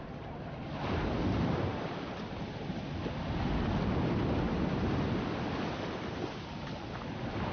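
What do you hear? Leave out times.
Small sea waves breaking and washing up a pebbly beach.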